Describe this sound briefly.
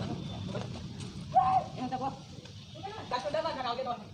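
Boys' voices calling out during outdoor play.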